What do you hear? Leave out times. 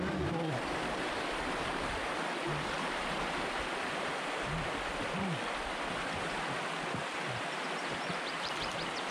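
Rushing water of a river running fast in high water, a steady dense hiss.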